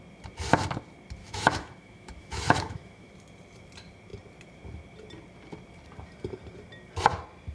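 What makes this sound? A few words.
knife chopping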